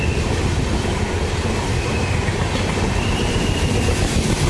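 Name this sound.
passenger train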